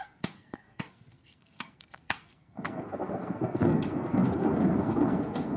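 A loud thunder rumble breaks in suddenly about a third of the way in and carries on to the end. Before it come a few sharp knocks, such as a plastic football being kicked, and a child's short call.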